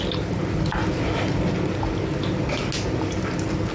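Wooden spoon stirring rice, water and diced vegetables in a ceramic bowl: faint wet swishing, with two light clicks about one and three seconds in.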